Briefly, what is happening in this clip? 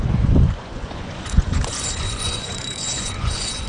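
Wind buffeting the microphone over steady surf, with a few low thumps.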